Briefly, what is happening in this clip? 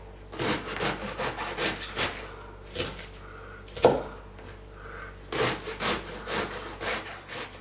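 Knife slicing napa cabbage into strips on a wooden cutting board: runs of quick cuts, each ending in a knock of the blade on the board, with short pauses between the runs.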